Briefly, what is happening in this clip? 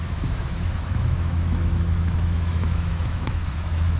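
Steady hum of road traffic.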